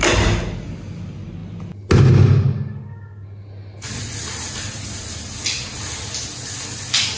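Two loud knocks, the louder about one and a half seconds in, as a door handle and lock are worked. Then, from about three and a half seconds in, a shower runs with a steady hiss of falling water.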